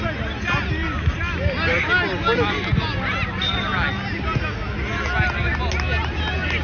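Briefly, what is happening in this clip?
Overlapping distant voices of spectators and young players calling out across a youth soccer field, no single speaker clear, over a steady low rumble.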